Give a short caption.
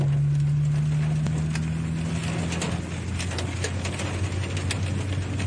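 Rain and hailstones hitting a car's roof and windshield as many sharp separate ticks, heard from inside the cabin over the car's engine hum, which rises slowly in pitch.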